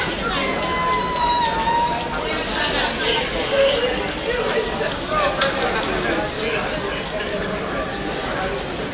Soundscapes > Indoors
AMB - Frankfurt Airport, Gate B44 - 21Jun2025,2106H
Ambience of Frankfurt airport terminal gate B44, recorded with Shure Motiv 88 microphone connected to iphone.
Airport, AMB, Announcement, Frankfurt, Germany, People, Walla